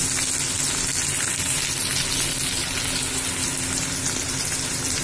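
Freshly added sliced onions frying in hot mustard oil in a stainless steel pan: a steady sizzle with fine crackling.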